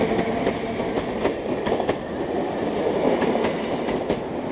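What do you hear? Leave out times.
An electric-locomotive-hauled passenger train passes close by, its wheels clattering over the rail joints as the coaches roll past.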